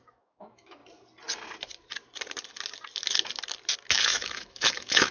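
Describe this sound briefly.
Foil wrapper of a 2014 Panini Prizm football card pack being torn open by hand.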